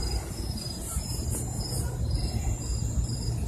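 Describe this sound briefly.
Crickets chirping faintly in a steady, evenly repeating high pulse, with a few soft knocks and rustles now and then.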